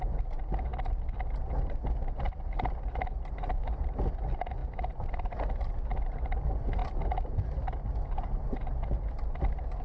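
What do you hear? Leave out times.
First-generation Subaru Forester's flat-four engine running steadily under load as the car crawls up a steep rocky track, with a heavy low rumble and frequent knocks and clatter from the tyres and suspension working over rocks.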